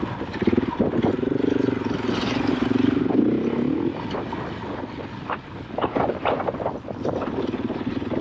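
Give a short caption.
KTM 500 EXC-F dirt bike's single-cylinder four-stroke engine running through a trail ride. It holds a steady low drone.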